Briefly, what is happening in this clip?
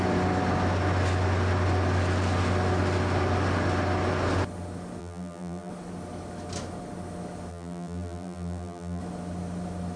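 Steady low hum of heavy machinery inside a thermal power plant, with a few steady tones over the drone.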